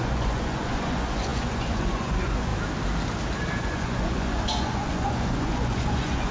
Sonyachnyy Bulʹvar, Slavutych, Kyivska oblast, Ukrajina - Humming power line vs crashing cockchafers in the housing estate
Kyivska oblast, Ukraine